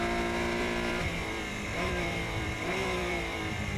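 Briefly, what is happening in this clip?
Porsche 718 Cayman GT4 Clubsport's naturally aspirated flat-six, heard from inside the cabin at full throttle, climbing in pitch through the gears with sharp drops at the upshifts.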